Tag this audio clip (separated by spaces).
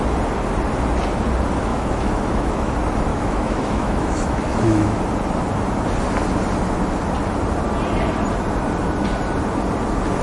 Berlin bridge rail rail-road rail-way railway rumble rumbling S-Bahn train trains vibrations